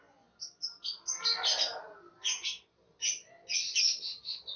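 Asian glossy starling (cucak keling) calling: a run of short, sharp, high chirps in quick bursts with brief pauses, and a harsher, raspier note about a second in.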